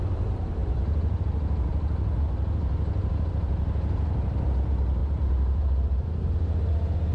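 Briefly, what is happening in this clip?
Motorcycle riding at highway speed: a steady low engine rumble mixed with wind rush and road noise.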